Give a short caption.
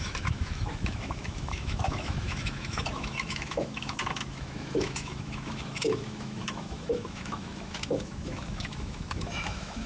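Small waves lapping against the hull of a small boat.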